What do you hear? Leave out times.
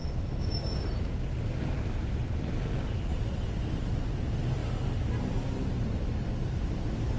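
Steady low rumble of a motorcycle ride through city traffic: engines and road noise around the rider.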